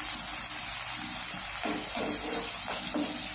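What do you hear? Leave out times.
Sliced onions, green chillies and mint sizzling in hot oil in a kadai: a steady frying hiss with scattered light clicks.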